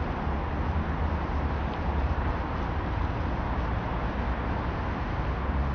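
Steady city background noise: a continuous low rumble with an even hiss over it, without pause or change.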